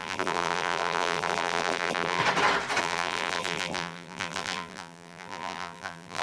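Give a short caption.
Rapid back-and-forth scraping of a hand tool over a 1986 Chevrolet Caprice headliner board, stripping off the old crumbling foam backing.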